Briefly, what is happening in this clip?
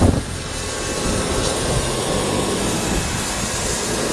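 Pressure washer running steadily, its high-pressure jet hissing against wet concrete as it strips old grime off the slab.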